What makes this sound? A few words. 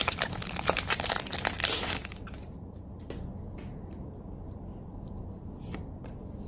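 booster pack wrapper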